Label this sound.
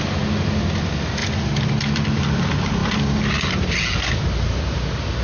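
toy car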